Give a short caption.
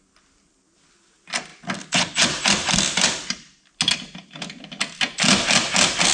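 A cordless impact wrench hammers shank-style lug nuts tight on a unilug wheel. It comes in three runs of rapid rattling impacts.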